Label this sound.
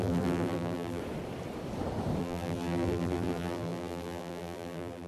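ocean waves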